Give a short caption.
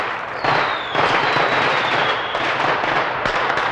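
A fireworks display.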